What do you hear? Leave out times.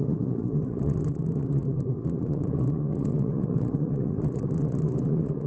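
Subaru rally car's flat-four engine running hard at speed, heard from inside the cabin as a steady loud drone, with gravel noise from the tyres crackling irregularly over it.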